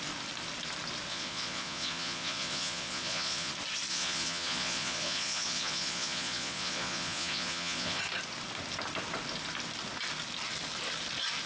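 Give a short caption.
Fresh-cut corn and sliced squash sizzling steadily in butter and grease in cast-iron skillets.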